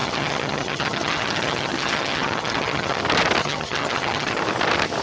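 Loud wind buffeting the microphone at the open door of a moving passenger coach, over the steady running noise of the train on the track.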